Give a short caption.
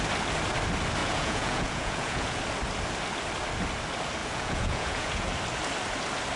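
Steady rushing of a flowing river.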